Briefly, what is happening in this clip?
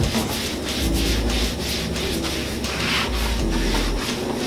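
Cloth towel rubbing back and forth over the oiled steel top of a Blackstone griddle in repeated wiping strokes, spreading a thin coat of oil for seasoning.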